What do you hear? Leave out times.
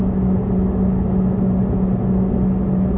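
Steady cabin drone of a CRJ-200 idling on the ground, heard from inside the cabin.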